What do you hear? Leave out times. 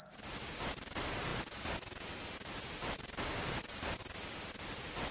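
A sound-design effect: a sharp rising sweep settles into a loud, high-pitched steady ringing tone that holds throughout.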